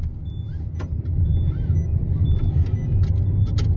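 Car cabin road noise: a steady low rumble of engine and tyres on a wet road, growing louder about one and a half seconds in, with a few scattered clicks.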